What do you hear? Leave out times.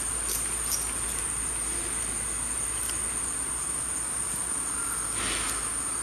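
Insects trilling in a steady, high-pitched continuous tone, with a few sharp clicks scattered through it.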